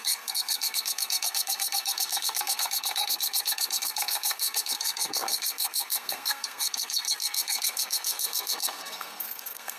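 Cross-cut hand file rasping a hickory spatula handle in quick, even back-and-forth strokes, about five a second, to shape the wood down to the metal tang. The strokes break off for about a second near the end, then start again.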